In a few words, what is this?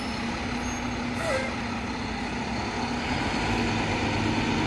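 garbage truck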